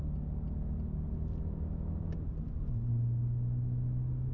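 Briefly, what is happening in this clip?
BMW 120i's B48 2.0-litre turbocharged four-cylinder engine running hard under load, heard onboard, with road and tyre noise underneath. Its pitch holds.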